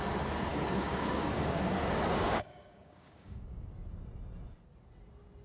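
Subway train rushing through an underground station: a loud rushing rumble with a high steady whine that cuts off abruptly a little under two and a half seconds in, leaving a quieter low rumble.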